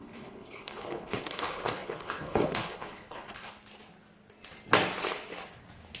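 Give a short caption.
Sticky slime being stretched and squeezed by hand, with irregular crackling, clicking pops. A few louder sharp sounds stand out.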